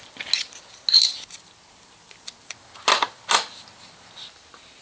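Clicks and knocks of a riflescope being handled and seated onto an air rifle's mounting rail. Metal and plastic taps come at irregular intervals, with two sharper knocks close together a little past the middle.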